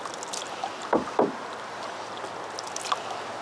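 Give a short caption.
Canoe paddling: paddle strokes in calm water over a steady wash.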